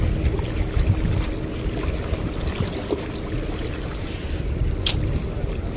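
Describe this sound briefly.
Sea water lapping and gurgling among the boulders of a harbour breakwater, over a low rumble.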